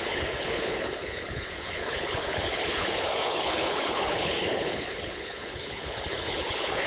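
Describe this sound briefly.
Small ocean waves breaking close by and washing up a sandy beach.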